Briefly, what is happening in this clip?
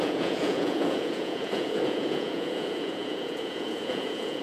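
Madrid Metro Line 9 train heard from inside the carriage as it runs into a station and slows.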